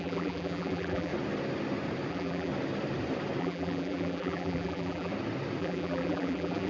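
Steady room background noise: an even hiss with no distinct events.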